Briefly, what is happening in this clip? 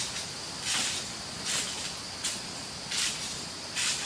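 Insect calling outdoors.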